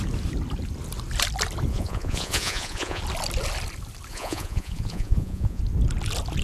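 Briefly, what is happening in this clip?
A small boat out on choppy water in the wind: a steady rumble of wind on the microphone, with scattered knocks and splashes of water against the boat.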